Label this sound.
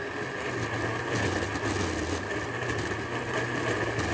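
mixer grinder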